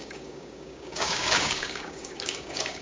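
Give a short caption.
Red water draining through a tornado-in-a-tube between two water bottles, bubbling as air pushes up through a layer of lamp oil.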